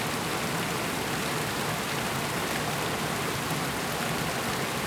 Ambiance Waterfall Small Close Loop Stereo
Waterfall - Small Size - Close Recording (loop)
Gear : Sony PCM D100
field-recording, water, loop, relaxing, pcmd100, ambiant, nature, recording, clean, flow, stream, sony, watefall, close, creek, ambient